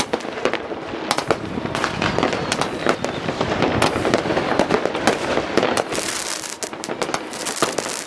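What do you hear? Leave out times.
New Year's Eve fireworks: a continuous barrage of firecrackers and rocket bursts, many overlapping bangs and crackles of varying loudness with no let-up.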